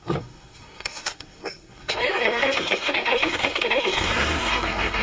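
International 6.9L IDI diesel V8 of a 1985 Ford E350 van cold-starting: a few clicks, then it catches about two seconds in and runs loud and steady. Its clatter is a little heavy, which the owner takes as a sign of retarded injection timing after fitting rebuilt injectors.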